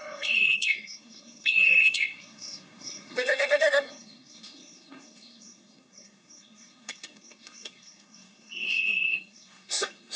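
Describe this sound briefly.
Young white-rumped shama giving short sharp whistled notes at intervals, several of them quick rising whistles, with some chattering notes and clicks between.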